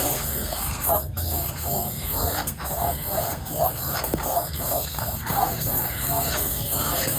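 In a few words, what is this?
pen scribbling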